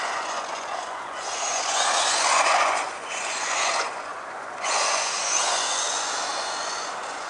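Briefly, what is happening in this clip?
Traxxas Slash 1/16 VXL radio-controlled truck's brushless electric motor whining and its tyres running over gravel as it drives past.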